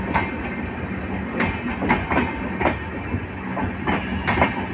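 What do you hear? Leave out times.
A long rake of LHB passenger coaches running through behind a diesel locomotive: a steady rail rumble with dense clickety-clack of wheels over rail joints.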